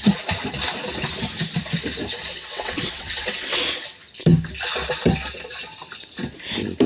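Water running and splashing steadily, breaking off about four seconds in, followed by a couple of sharp knocks.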